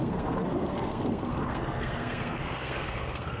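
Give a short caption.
Wind rushing over a phone's microphone on a moving motorcycle, with the motorcycle's engine and road noise underneath.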